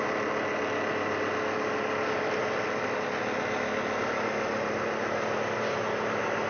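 A motor running steadily: a constant machine hum with a few steady tones, unchanging throughout.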